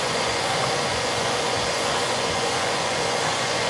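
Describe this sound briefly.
Dust-extraction vacuum running steadily, drawing air through a hand sanding block with a mesh abrasive as primer is block-sanded: an even, constant rushing sound.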